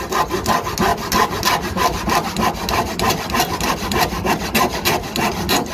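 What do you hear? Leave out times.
Hand saw cutting through a wooden board in quick, steady back-and-forth strokes.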